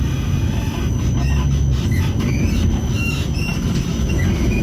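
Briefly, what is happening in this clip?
Tram heard from inside the passenger cabin.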